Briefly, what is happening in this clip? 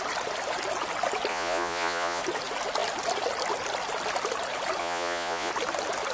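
Thin stream of water falling from a bamboo spout, trickling and splashing steadily.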